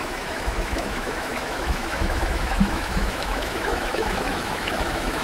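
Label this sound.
stream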